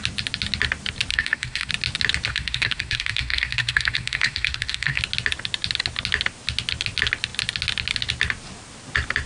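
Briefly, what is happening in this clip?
Typing on a Zoom75 mechanical keyboard with a carbon-fibre plate, plate foam, Owlab Neon switches and GMK keycaps: dense runs of quick key clacks, broken by a few brief pauses.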